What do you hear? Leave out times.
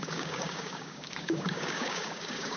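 Kayak paddle blades dipping and splashing in rhythm, with water lapping along the hull of a Wave Sport Recon kayak.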